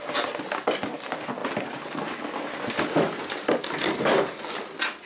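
Cardboard boxes being handled: an inner box scraping and sliding out of its outer cardboard box, with rustling and a series of irregular knocks, the loudest between about three and four and a half seconds in.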